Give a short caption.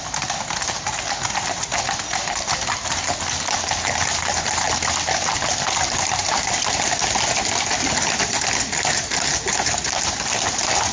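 Many horses' hooves clip-clopping on an asphalt road: a column of ridden horses and carriage horses approaching.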